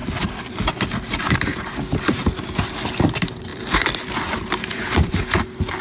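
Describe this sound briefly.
Cardboard box flaps and plastic-bagged parts rustling and crinkling as hands rummage through the box, with irregular small knocks and clicks. A faint steady hum runs underneath.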